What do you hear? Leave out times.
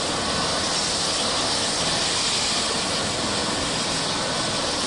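Eurocopter EC135 P2 helicopter's twin turboshaft engines running on the ground ahead of takeoff: a loud, steady turbine rush and whine.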